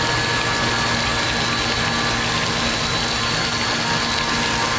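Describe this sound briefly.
5-axis CNC milling machine cutting, a steady spindle whine held on several fixed tones over an even hiss of machining.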